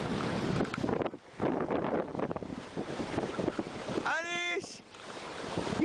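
Wind buffeting the microphone over the rush of water along a sailing yacht's hull as she sails. About four seconds in, a short high vocal call rises and falls in pitch.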